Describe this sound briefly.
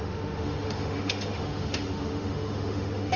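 Metal spoon stirring vegetables in an aluminium pressure cooker.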